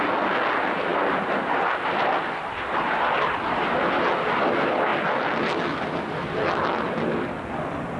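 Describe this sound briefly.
Jet noise from an F-15 Eagle's two Pratt & Whitney F100 turbofans as the fighter flies overhead: a loud, steady rush.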